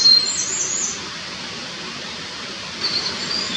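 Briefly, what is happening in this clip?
Eurasian wren singing.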